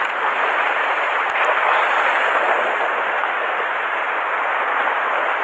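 Sea surf washing over shore rocks: a steady, even hiss of breaking water with no separate crashes standing out.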